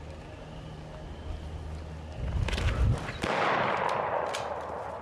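A single loud, sharp crack about three and a half seconds in, with an echo that dies away over a second or so.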